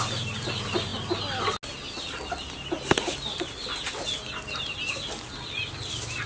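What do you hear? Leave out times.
Chickens clucking over a steady low hum, with a few sharp clicks.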